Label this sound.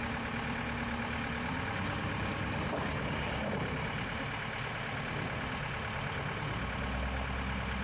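engine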